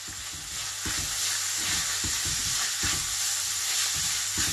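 Beef mince sizzling in a frying pan as a spatula stirs tomato puree and fajita spice through it. A steady sizzle, louder from about a second in, runs under irregular soft scrapes and knocks of the spatula against the pan.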